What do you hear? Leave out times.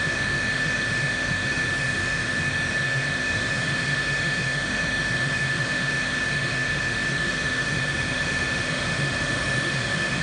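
Jet turbine running steadily, a constant high whine over a rushing noise, with no change in pitch or level.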